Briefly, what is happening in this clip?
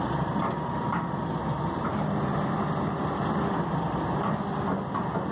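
John Deere 330C LC hydraulic excavator's diesel engine running steadily while the boom and bucket are worked.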